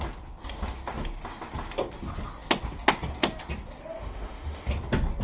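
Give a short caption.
Scattered sharp clicks and knocks at irregular intervals over a low rumble.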